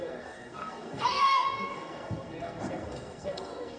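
A boy's karate kiai: one short, high-pitched shout a little over a second in, rising at the onset and then held briefly, shouted during the kata Taikyoku Nidan. Bare feet thud on the wooden hall floor under a murmur of voices echoing in the hall.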